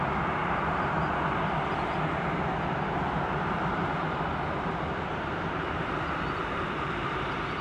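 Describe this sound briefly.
The two Rolls-Royce Trent 772B turbofans of an Airbus A330-243 running steadily at low thrust as the airliner taxis.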